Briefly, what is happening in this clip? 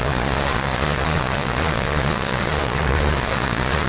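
Wind rushing over the microphone of a camera worn while going fast down a ski slope, with the hiss of sliding on packed snow: a loud, steady rush with no letup.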